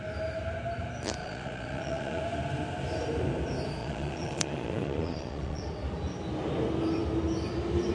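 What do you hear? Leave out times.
JR East E233 series electric commuter train pulling out and gathering speed, its running noise growing louder. A motor whine slowly rises in pitch over the rumble of the wheels, with a couple of sharp clicks from the rails.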